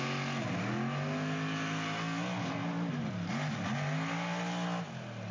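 Mega mud truck's engine revving hard under racing throttle, its pitch climbing and falling again and again as the driver works the throttle, with a sharp drop and recovery about three seconds in and an easing off near the end.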